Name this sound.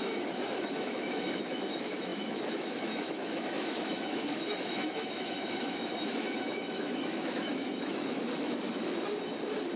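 freight train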